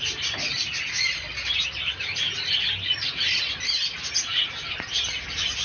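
Many small caged parrots chirping and chattering at once, a dense, continuous din of short high-pitched calls.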